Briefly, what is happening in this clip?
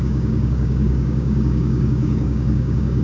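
Cummins ISX 525 hp diesel of a fully loaded International ProStar dump truck running steadily on the road, heard from inside the cab as a constant low engine drone with road noise.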